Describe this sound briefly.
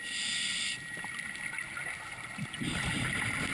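Scuba regulator breathing heard underwater.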